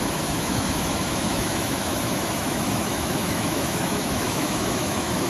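Aguasabon Falls pouring into its gorge: a steady, unbroken rush of falling water.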